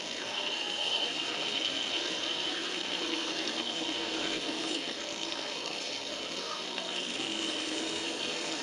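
Capstan lathe running steadily: constant mechanical noise with a steady high-pitched whine over it.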